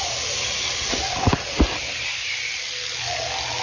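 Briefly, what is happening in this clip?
Bathroom sink tap running steadily.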